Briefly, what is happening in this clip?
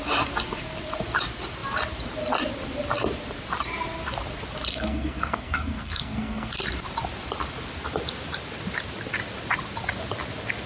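A person biting and chewing imarti, a fried syrup-soaked sweet, close to the microphone. Many small, irregular clicks of mouth sounds.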